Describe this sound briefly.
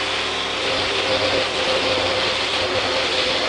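Handheld random-orbit sander with dust extraction sanding the epoxy-and-fiberglass interior of a wooden kayak hull: a steady hiss with a faint motor hum.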